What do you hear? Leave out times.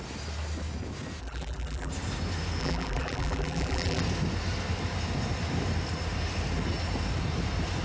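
Freight train rolling past. First loaded railcars clatter by on their wheels.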